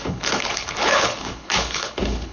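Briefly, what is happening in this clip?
Rustling and crinkling of baby clothes and packaging being handled and packed into a bag, in irregular bursts with a few dull thumps.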